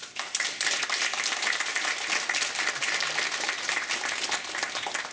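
Audience applauding: a dense patter of clapping that builds just after the start and dies away near the end.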